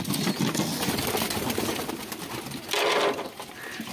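Domestic pigeons cooing and shuffling in wooden loft nest boxes, with small knocks and rustles throughout and one short, loud burst of noise about three seconds in.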